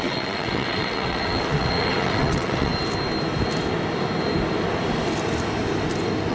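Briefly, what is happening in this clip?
Airbus A310-300 freighter's twin turbofan engines at taxi power: a steady jet rumble with a thin high whine held at an even level.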